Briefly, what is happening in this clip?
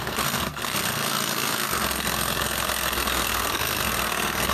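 Cordless reciprocating saw running steadily.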